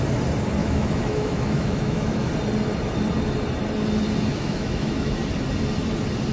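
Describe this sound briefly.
Northern passenger multiple-unit train slowly pulling along the platform, a steady hum with a low droning tone underneath.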